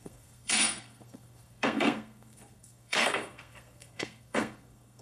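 Metal engine parts handled on a workbench: a series of sharp metallic clanks, about one a second, the first with a brief high ring.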